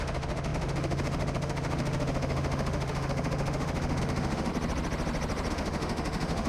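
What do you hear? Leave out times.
Robinson R44 helicopter running on the ground just after setting down, engine and main rotor turning with a steady drone.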